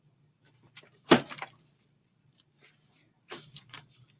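A picture book being handled: a short knock about a second in, then a brief papery rustle as a page is turned near the end.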